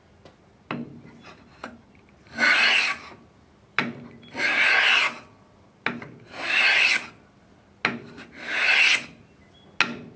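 HNT Gordon wooden block plane taking shavings from a board: five strokes about two seconds apart, each a rasping hiss just under a second long, preceded by a light knock.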